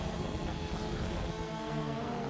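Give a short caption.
DJI quadcopter drone's motors and propellers buzzing, picked up by the drone's own microphone along with wind noise.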